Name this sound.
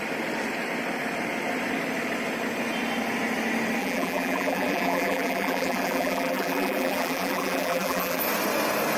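truck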